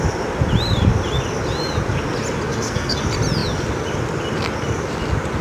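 Farmland ambience: small birds giving several short arched chirps, mostly in the first half, over a steady insect buzz. Some low rumbling runs underneath.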